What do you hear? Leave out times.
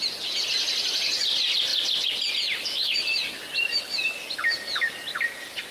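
Songbirds singing.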